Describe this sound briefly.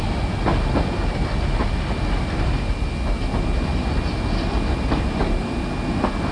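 Narrow-gauge passenger train running slowly, heard from on board. There is a steady rumble of wheels on rail with irregular clicks over the rail joints and points, and a thin steady high whine runs through it.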